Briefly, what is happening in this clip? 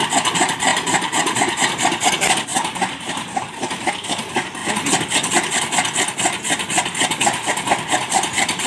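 Animal-powered chaff cutter running, its flywheel blades chopping fodder and its gear drive turning in a fast, even, repeating rhythm.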